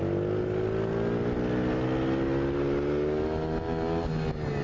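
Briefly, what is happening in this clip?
Motard race bike's single-cylinder engine heard from on board, revving hard.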